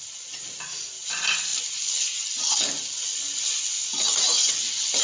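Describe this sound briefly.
A fork stirs and scrapes grated carrot-and-apple halwa around a metal pan as it fries in ghee.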